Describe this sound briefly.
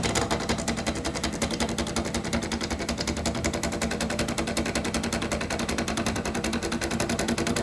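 1989 Laboratorní Přístroje Praha XY4160 pen plotter's motors running as the pen arm sweeps across the paper drawing curves. It makes a continuous mechanical buzz whose pitch shifts as the moves change, with a few sharp clicks.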